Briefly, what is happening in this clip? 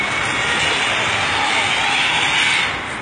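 Busy street noise at a minibus stage.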